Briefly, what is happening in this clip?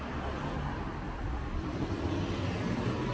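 Heavy road traffic of cars and buses running past on a multi-lane city avenue, a steady engine drone under tyre noise.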